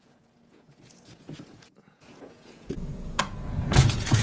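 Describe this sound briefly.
Close-miked food sounds in short, separate bursts with near-quiet gaps.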